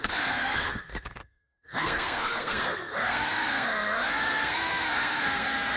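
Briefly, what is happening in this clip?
Brushless motors and ducted propellers of a GEPRC CineLog 35 cinewhoop drone, heard up close through its onboard camera. The loud whine rises and falls with the throttle.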